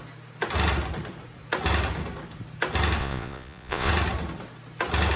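Snowmobile recoil starter being pulled about once a second, six pulls in a row, cranking the Polaris 770 big-bore two-stroke engine with the choke on; it does not catch. A steady low hum runs underneath.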